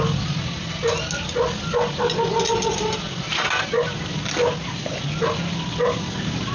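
Chickens clucking in short repeated notes, with scattered sharp clicks, the loudest a pair about three and a half seconds in.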